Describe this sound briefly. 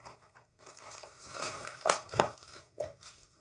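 Thin disposable plastic cup crinkling as it is squeezed and tipped, with potting mix spilling out onto the table in irregular rustles and small sharp clicks.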